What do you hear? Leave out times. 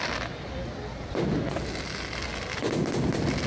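Fireworks going off in sharp bangs.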